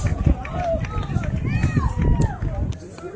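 Several voices shouting short calls back and forth, one after another, over a low rumble. The calls thin out and the sound grows quieter near the end.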